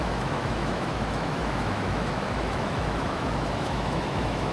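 Steady wind noise buffeting the microphone, with faint light ticks high up.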